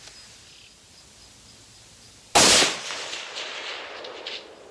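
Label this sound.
rifle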